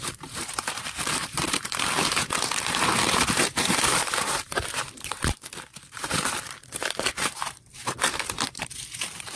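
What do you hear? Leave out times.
Plastic packaging bags and bubble wrap crinkling and rustling in uneven bouts as small items are handled and wrapped by hand, with stretches of tearing sounds.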